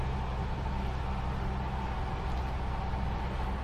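Heavy truck's diesel engine running steadily as it climbs a mountain grade, with steady road and wind noise over it.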